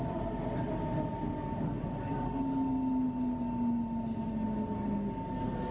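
C151 MRT train heard from inside the car as it slows into a station: a steady rumble of wheels and running gear with a constant high whine. A lower tone glides down in pitch during the braking.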